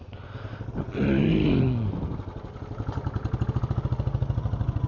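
Motorcycle engines. About a second in, a small motorcycle passes close, its engine note dropping as it goes by. Then comes a steady, rapid, even putter like an idling single-cylinder engine, which fits the camera's own Bajaj Dominar 250.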